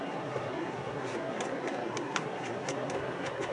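Caulking gun being pumped to push silicone out of a freshly opened tube: a run of light, short clicks, about three a second, starting about a second in, over a steady background hiss.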